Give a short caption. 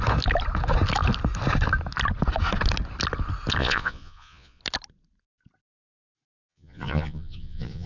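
Water sloshing and gurgling against a camera dipped in and out of the water beside a catamaran hull, with many sharp splashes and knocks.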